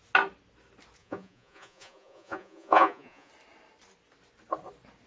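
A paper patch strip being handled on a tabletop: a handful of short paper rustles and light taps, the loudest about half a second and two and a half seconds in.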